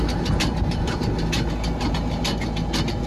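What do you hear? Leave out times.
Tractor engine running steadily while towing a loaded silage feeder trailer across a paddock, with frequent irregular rattling clicks over the engine hum.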